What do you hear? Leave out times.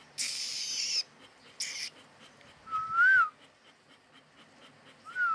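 Newborn golden retriever puppies squeaking with short, high, arching cries.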